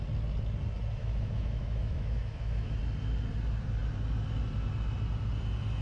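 A car engine running steadily, with a deep, even low rumble.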